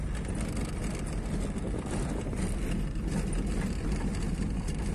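Car driving along a rough dirt road: steady engine and tyre noise with irregular rattles from the bumps.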